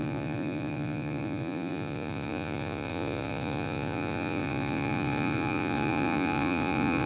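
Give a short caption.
Navy air supply unit's third-horsepower single-phase electric motor driving the diaphragm pump's crankshaft, running with a steady mechanical knock.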